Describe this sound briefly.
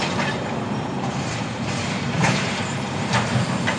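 Automated side-loader garbage truck engine running steadily.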